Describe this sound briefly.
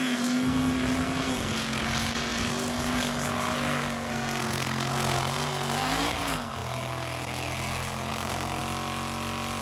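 Mega truck engine at full throttle, holding a high, steady pitch as it tears through the mud hole.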